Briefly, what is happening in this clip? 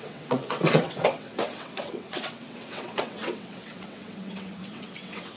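Plastic jugs and containers being handled, set down and knocked against a counter: scattered knocks and clicks, with a low steady hum underneath.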